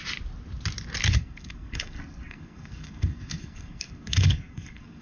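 Fillet knife cutting a bluefin tuna loin away from the spine, with scattered small ticks and crunches as the blade runs along the bones, and two duller knocks.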